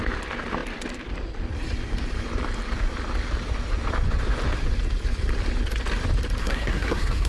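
Giant Trance mountain bike rolling along a gravel path: the tyres crunch and crackle over loose stones, over a steady low rumble of wind buffeting the handlebar camera's microphone.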